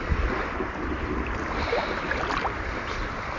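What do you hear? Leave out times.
Flowing river water rushing steadily, with wind buffeting the microphone as a low rumble.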